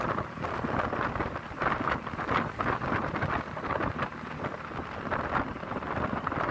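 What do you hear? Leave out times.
Continuous rushing wind and road noise from riding a motorbike, buffeting the microphone and rising and falling in strength, with a low engine hum underneath.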